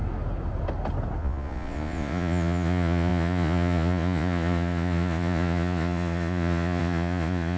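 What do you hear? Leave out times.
Narrow-gauge carriages rumbling along the track.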